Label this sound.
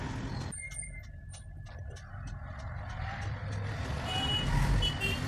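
vehicle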